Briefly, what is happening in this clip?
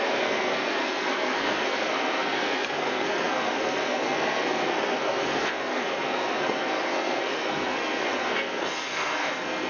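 Semi-truck diesel engine running steadily.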